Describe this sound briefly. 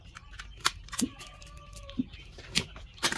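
Plastic cable ties being cut with a utility knife and pulled off a glued-up segmented wood blank: irregular sharp clicks and snaps.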